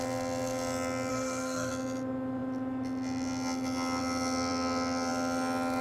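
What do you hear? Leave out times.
Jet jointer running with a steady motor hum while its knives cut the edge of a board in one pass.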